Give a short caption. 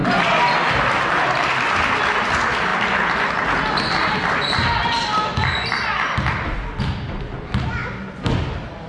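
Gym crowd noise at a youth basketball game: many voices of spectators shouting.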